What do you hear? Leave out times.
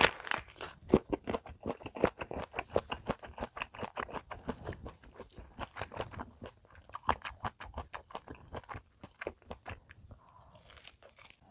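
Crunching bites and chewing of a crispy fried chicken wing from a peanut caramel chicken, the fried batter crackling between the teeth.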